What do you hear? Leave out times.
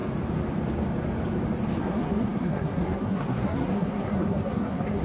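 A boat's engine running steadily with a low, even drone, with a few faint ticks over it.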